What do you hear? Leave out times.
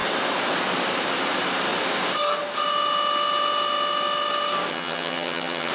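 A Hi-TECH 350B CNC turning center machining SM45C carbon steel.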